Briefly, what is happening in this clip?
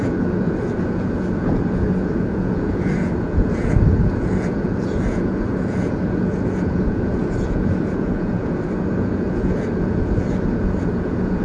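Corded electric hair clippers running with a steady buzz while cutting hair, with a few short low thumps.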